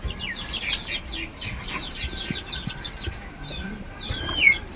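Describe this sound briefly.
Chickens clucking and birds chirping in quick repeated series, with scattered sharp clicks now and then.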